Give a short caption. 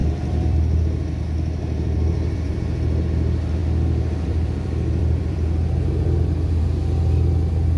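Motor boat's engine running steadily under way: a low rumble with a faint steady whine above it, over wind and water noise.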